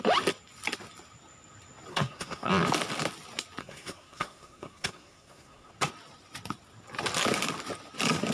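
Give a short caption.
Pole-mounted oil palm harvesting chisel (dodos) jabbing and cutting through the frond stalks and fruit-bunch stalk of a low oil palm, with rustling of the fronds.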